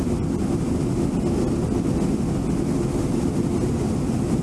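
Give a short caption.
Steady, low rush of the Brooks River running fast over rapids.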